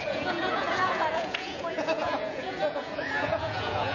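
Several people talking over one another in lively group chatter, with a couple of short sharp clicks.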